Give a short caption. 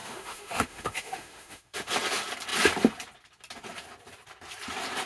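Cardboard shipping box opened by hand: tape pulled off and flaps and contents rustling in bursts, with a few sharp knocks against the box.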